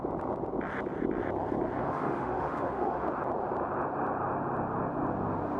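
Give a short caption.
Steady low rumble of distant engine noise.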